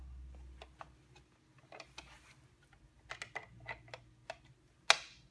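Scattered light clicks and taps of hand tools and metal parts on a bare Ducati 1199 Panigale engine, ending about four and a half seconds in with one sharp, loud metallic clink that rings briefly.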